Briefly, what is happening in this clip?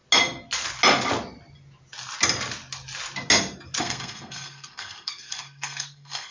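A spatula stirs dried Kashmiri red chillies as they dry-roast in a nonstick frying pan: the chillies rattle and the spatula knocks and scrapes on the pan.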